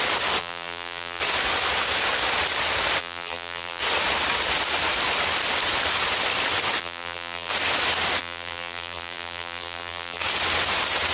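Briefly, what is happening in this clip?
Steady heavy rain falling, a dense even hiss with no breaks or single drops standing out.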